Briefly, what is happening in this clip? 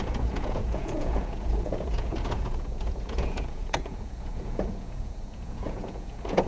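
Off-road vehicle working slowly over a rough trail.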